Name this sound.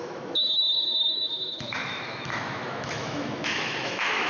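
referee whistle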